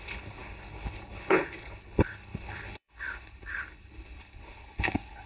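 Crows cawing now and then in the background over a low steady hum, with a single sharp click about one and a half seconds in.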